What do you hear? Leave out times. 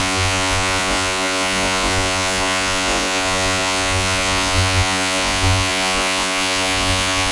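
Mountain stream splashing over rocks in a small cascade, a steady rushing of water.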